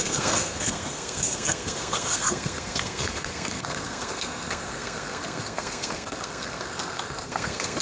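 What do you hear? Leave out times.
European badger eating chips off a plastic tray at close range: irregular chewing clicks and crunches, some sharper than others, over a steady hiss.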